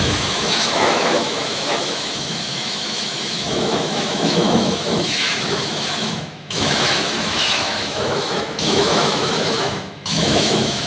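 Pressure washer jet hissing as it sprays a window air conditioner's condenser coil and fins, with the washer's motor running. The spray cuts off and restarts three times in quick succession in the second half as the trigger is released and squeezed again.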